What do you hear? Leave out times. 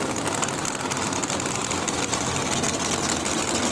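Drag race car engine running steadily.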